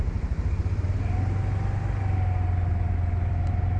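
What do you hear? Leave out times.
Honda Vision scooter being ridden: a steady low rumble of the engine and wind on the microphone.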